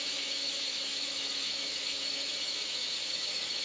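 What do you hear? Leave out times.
Metal lathe taking a cut on round bar stock for a valve guide cover: a steady hiss of the tool cutting.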